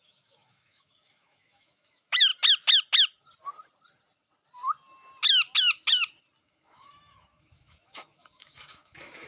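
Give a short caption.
Green ringneck parakeet screeching.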